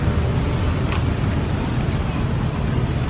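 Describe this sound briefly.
Steady low rumble of road traffic.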